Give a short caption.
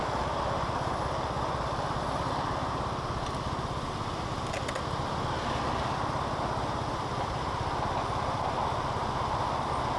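SYM scooter engine running steadily at low revs while the scooter creeps forward in slow traffic, with a steady rush of surrounding traffic.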